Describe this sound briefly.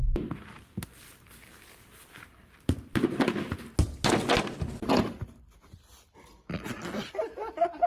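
A ball striking a tempered-glass TV front panel.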